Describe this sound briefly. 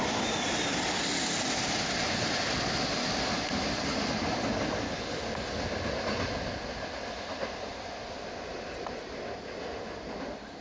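EF65 electric locomotive towing a dead EH500 electric locomotive past.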